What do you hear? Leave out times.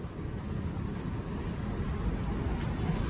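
Bus engine running as the bus moves slowly, heard from inside the non-AC bus.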